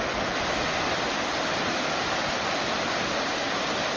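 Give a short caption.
Ocean surf washing over a flat sandy beach: a steady, even rush of small breaking waves and foam.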